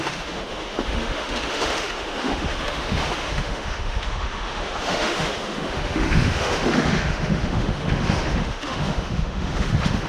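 Wind buffeting the microphone in uneven gusts, over the wash of small waves lapping against a rocky lake shore.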